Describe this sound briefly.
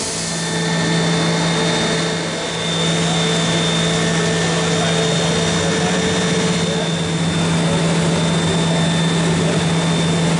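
Matsuura MAM-500HF horizontal machining centre running with coolant spraying inside its enclosure: a steady hiss over a machine hum.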